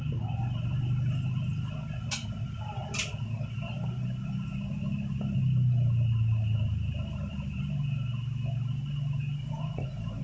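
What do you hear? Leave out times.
A low, steady hum that swells and fades.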